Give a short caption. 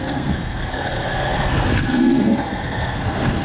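Enduro dirt bike engine heard from on board, its revs climbing and dropping again and again as the rider accelerates and eases off.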